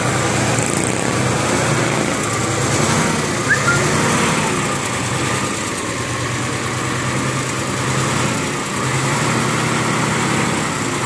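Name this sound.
truck engine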